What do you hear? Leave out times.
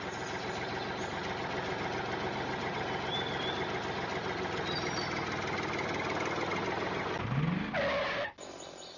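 Toy tractor's motor running steadily with an engine-like sound.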